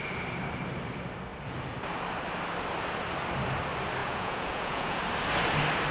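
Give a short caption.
Ice hockey play: skate blades scraping the ice and the rink's echoing noise.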